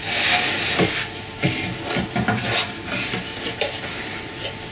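Cardboard camera box and its bubble-wrapped contents being handled and shifted: faint rustling and scraping with a few light knocks, the sharpest about a second in and another near four seconds.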